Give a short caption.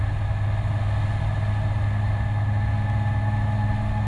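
SYM Citycom 300i scooter's single-cylinder engine running at steady cruising revs, its pitch shifting slightly a couple of times, under steady wind and road noise.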